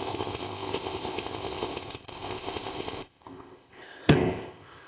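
Loud, continuous liquid rushing and gulping as a glass of orange juice is drunk down in one go. It cuts off abruptly at about three seconds. About a second later comes a single sharp knock as the glass is set down on the table.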